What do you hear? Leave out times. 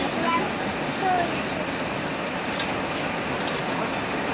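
Running noise of a 789-series electric express train heard from inside the passenger car: a steady rumble of the train moving along the track at speed.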